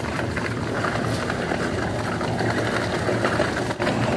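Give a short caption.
Heavily loaded metal platform cart rolling over a concrete store floor, its wheels rattling steadily.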